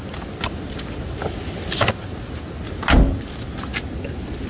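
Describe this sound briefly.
Camping gear being packed into a microvan through its sliding side door in wet weather: scattered knocks and clatter.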